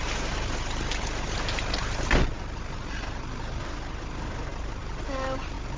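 A car door slams shut once about two seconds in, over the steady low rumble of the car's running engine; after the slam the background is a little quieter.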